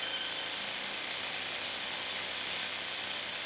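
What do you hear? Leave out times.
Toku TS 55 rock drill on a Morath AK12 carrier's arm drilling into rock.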